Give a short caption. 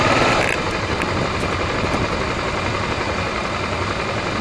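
Motorcycle engine running at low speed as the bike rolls along in a group of other motorcycles, over a steady rush of road and wind noise.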